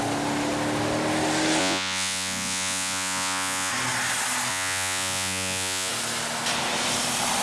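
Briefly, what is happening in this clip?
Rally cars driving past on a wet road in heavy rain, engines running under a steady hiss of rain and tyre spray.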